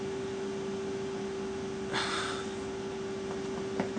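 Steady room hum, with one sharp breath out through the nose about two seconds in and a few light clicks and rustles near the end as someone moves.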